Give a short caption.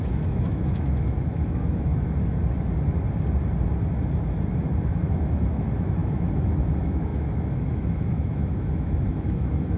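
Steady, deep cabin noise inside a Boeing 747-400 climbing out after a night takeoff: the even rumble of its four jet engines and the airflow.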